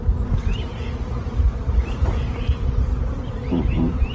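Many honeybees from a freshly installed package buzzing around an open hive: a steady, fairly faint hum, with a few short faint chirps above it.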